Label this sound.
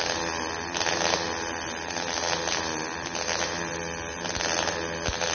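welding arc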